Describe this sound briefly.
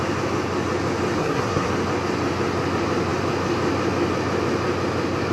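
Alsthom diesel-electric locomotive idling steadily, a low engine hum and drone.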